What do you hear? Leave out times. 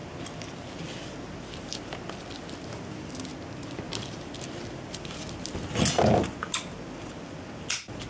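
Handling sounds of jute craft work at a table: scattered soft rustles and small clicks, with a few louder short knocks and snips of tools such as scissors.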